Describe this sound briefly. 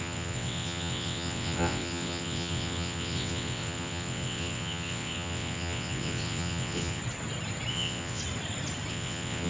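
Insects chirring steadily at a high pitch in grass, with scattered small clicks and rustles of hands working a wire snare.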